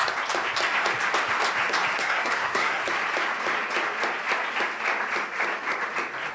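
An audience applauding, a dense patter of many hands clapping that starts at once, holds steady, then thins a little toward the end.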